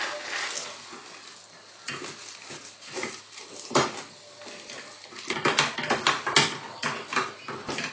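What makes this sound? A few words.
spatula on pot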